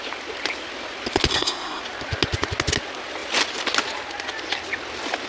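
Sharp wooden clicks and cracks of sticks being worked by hand for a stick-fence trap: a quick cluster of about four about a second in, then a faster string of knocks a second later, with a few fainter ones after.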